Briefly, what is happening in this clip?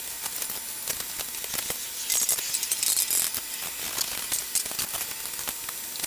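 Metal parts and hand tools clicking and clinking as a small metal-cutting bandsaw is reassembled: many scattered short clicks over a steady faint hiss.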